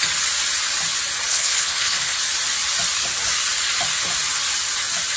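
Shredded beef with tomatoes and shallots sizzling in hot oil in a steel wok, a steady frying hiss, while a wooden spatula stirs and turns it in repeated short strokes against the pan.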